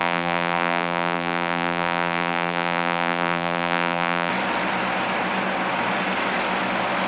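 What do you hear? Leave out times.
Steam locomotive Wa 165 drifting slowly with a steady hiss of steam and a low steady hum, with no exhaust beats.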